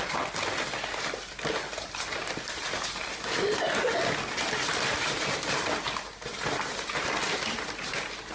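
Ferrets scrabbling over and burrowing into an empty chicken-feed sack, the sack rustling and crinkling in irregular bursts, loudest about three and a half seconds in.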